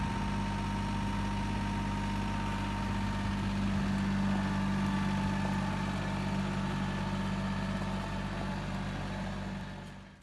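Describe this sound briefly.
Compact tractor engine running steadily as the tractor is driven across gravel.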